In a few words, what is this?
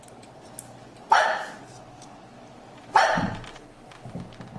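dog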